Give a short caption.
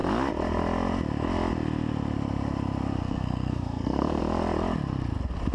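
2010 Yamaha YZ450F dirt bike's single-cylinder four-stroke engine running under load on the trail, its pitch rising and falling again and again with the throttle and gear changes.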